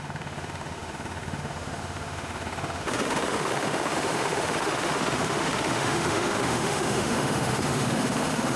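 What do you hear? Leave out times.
MH-60S Sea Hawk helicopter coming in to land.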